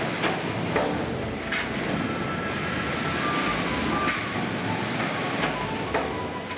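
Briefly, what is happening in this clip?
A tandem line of SIMPAC eccentric mechanical presses running, stamping sheet-metal automotive parts. Irregular sharp metallic clanks and knocks ring out over a steady loud machine din.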